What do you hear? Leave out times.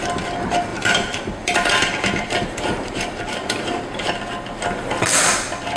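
Small metal clicks and scrapes as nuts are spun off the studs of an aluminium valve spring compressor tool by hand, on a BMW S52 cylinder head.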